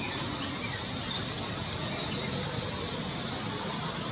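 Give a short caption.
Baby macaque giving short, high squeaking cries that sweep up in pitch, a dozen or so scattered irregularly, over a steady rumbling background noise and a constant high-pitched tone.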